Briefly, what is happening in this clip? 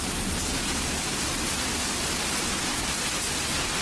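Steady rainstorm, rain pouring in an even hiss.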